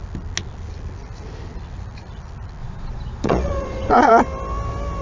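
The 2009 Hyundai Elantra's front passenger power window motor starts up about three seconds in and runs with a steady hum, worked by the passenger door switch whose burnt contacts have just been cleaned: the switch now works. A brief wavering squeal rises over the hum about half a second after it starts, and a single small click comes under half a second in.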